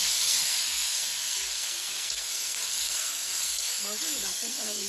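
Leafy greens frying in hot oil in a wok, a loud, steady sizzle that begins suddenly as they go in, stirred with a ladle. A voice can be heard faintly near the end.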